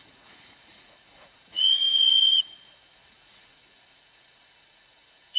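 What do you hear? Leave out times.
Gundog whistle blown to a working springer spaniel.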